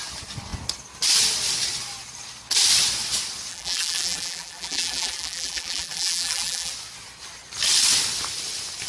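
Branches and leafy bushes being hacked with a long blade, about seven strokes in a row, one every second or so. Each stroke is a sudden hit followed by a fading rustle of leaves.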